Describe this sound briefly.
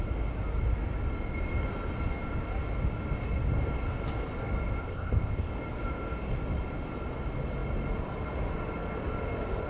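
A passing MTR train.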